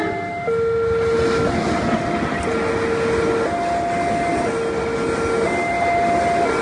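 Railway level-crossing warning alarm sounding a two-tone signal, switching between a higher and a lower tone about once a second, while passenger coaches roll past with a loud rushing wheel-on-rail noise.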